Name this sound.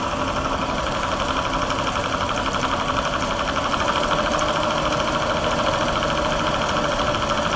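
film projector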